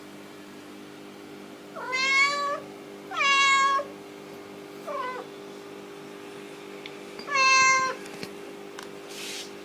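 A domestic cat meowing four times: three loud meows and a short, fainter one between the second and the last.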